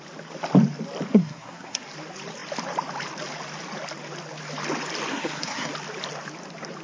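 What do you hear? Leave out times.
Kayak paddles dipping and pulling through the water, with irregular splashing and dripping.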